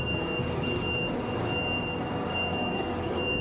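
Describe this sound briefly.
Loud steady rush and hum of a freezer cold store's refrigeration machinery, growing louder as the door is opened.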